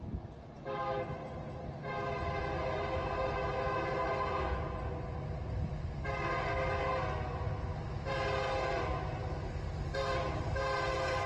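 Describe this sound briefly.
Freight train's diesel locomotives approaching and passing.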